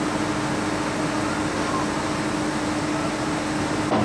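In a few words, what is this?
diesel engine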